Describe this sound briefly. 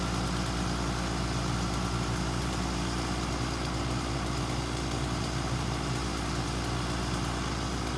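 Engine of a log truck running steadily to power its hydraulic knuckleboom loader.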